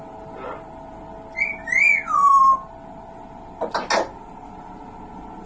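African grey parrot whistling: one clear whistle about two seconds in that rises and then slides down in pitch, followed by two short vocal bursts about four seconds in.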